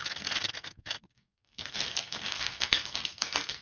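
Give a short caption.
Plastic blind-bag wrapper crinkling and tearing as it is pulled open by hand, in two long stretches of crackling with a short pause between.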